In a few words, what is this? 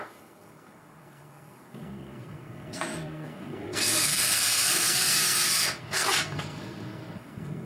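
drill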